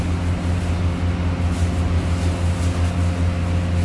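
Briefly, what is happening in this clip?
Handheld corded electric facial massager buzzing steadily with a low, rapidly pulsing hum as it is pressed and moved over the face and neck.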